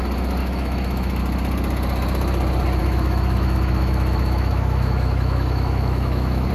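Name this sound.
truck engine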